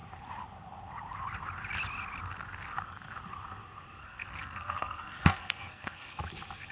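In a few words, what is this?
surf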